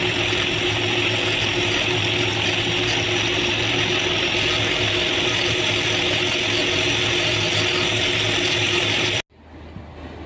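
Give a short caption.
Handheld pen-style rotary tool running steadily with a constant whine, its bit grinding into a small wooden piece.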